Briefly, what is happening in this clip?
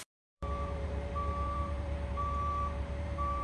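A short burst of TV-static hiss that cuts to silence.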